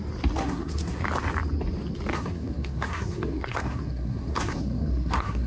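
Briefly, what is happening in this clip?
Footsteps of a few people walking on a gravel trail.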